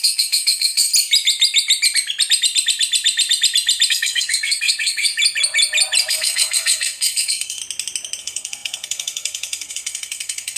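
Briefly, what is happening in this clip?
Fischer's lovebird giving a long 'ngekek' chatter, the extended trill prized in fighter lovebirds.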